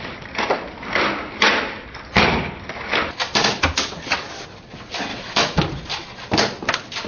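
A rapid, irregular string of sharp pops and thuds, a dozen or so: foam Nerf darts being fired and smacking into a person and a wooden classroom door, with the door handle rattling and the door knocking in its frame.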